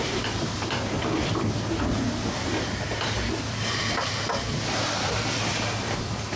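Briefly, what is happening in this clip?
Hall ambience during a wordless pause on stage.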